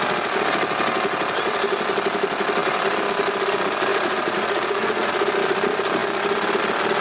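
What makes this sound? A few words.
outboard motor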